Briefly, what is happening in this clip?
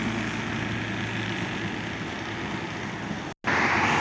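Road traffic noise from heavy trucks: a steady engine drone under tyre and road noise.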